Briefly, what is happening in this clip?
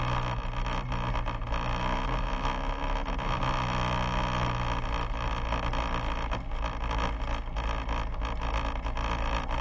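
Quad bike engine running steadily while riding along a dirt track, heard close up from the bike, its note shifting a little with the throttle a few times.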